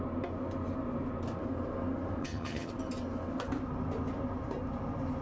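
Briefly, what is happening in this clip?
Burning oak wood crackling.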